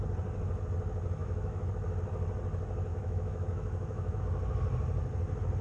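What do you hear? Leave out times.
Tugboat's diesel engines running steadily while it works a barge.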